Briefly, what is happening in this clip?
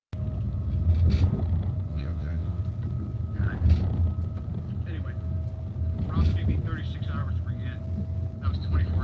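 Steady low rumble of a running vehicle.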